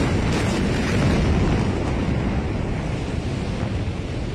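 Blast of the Beirut port explosion reaching the microphone: a sudden loud crack, then a sustained low rumble with wind-like buffeting on the microphone that eases only slightly.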